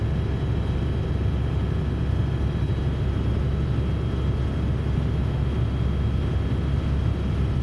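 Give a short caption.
Steady in-cabin noise of a Eurocopter AS350B3 Ecureuil helicopter in flight, powered by a single Turbomeca Arriel turboshaft: a dense low rumble with several thin, steady high whines above it.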